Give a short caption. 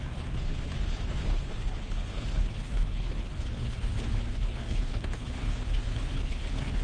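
Heavy rain on a car's roof and windshield, heard from inside the cabin, over a steady low rumble of tyres on a wet road.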